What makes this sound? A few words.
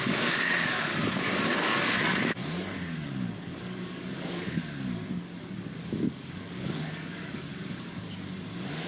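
car engine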